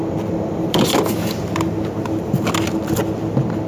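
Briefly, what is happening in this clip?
Supermarket background: a steady low hum with scattered clicks, knocks and light clatter.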